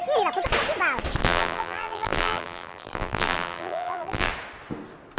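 Fireworks going off: about eight sharp bangs at irregular intervals, with crackling between them.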